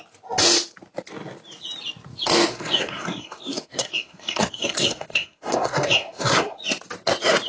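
Young chicks peeping in short, scattered high calls, over knocks and scrapes from a plastic container being handled. The loudest sounds are two sharp bumps, one just under half a second in and one about two seconds in.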